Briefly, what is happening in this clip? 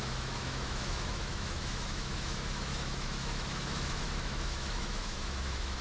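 Cabin noise inside a Toyota van driving in heavy rain: a steady engine and road drone, with the hiss of rain and tyres on the wet road.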